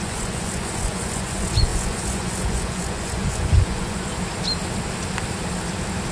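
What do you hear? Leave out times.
Outdoor countryside ambience.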